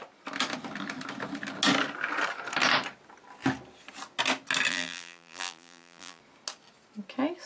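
A die-cutting machine pulling a sandwich of cutting plates, die and card through its rollers, a steady grinding run of about three seconds that cuts out a thin strip. It is followed by scattered clicks and clacks as the plastic cutting plates are handled and separated.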